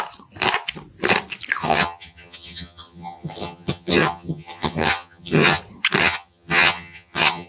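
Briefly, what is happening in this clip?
Close-miked chewing of raw Styela plicata sea squirts, their tough skins crunching in quick, irregular bites with wet mouth sounds.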